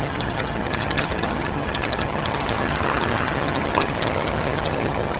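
Steady wind and water noise at the shoreline, with a few faint scattered clicks.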